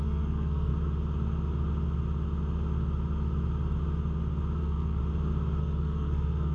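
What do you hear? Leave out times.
Cessna 172's engine and propeller droning steadily at constant power in flight, heard from inside the cockpit.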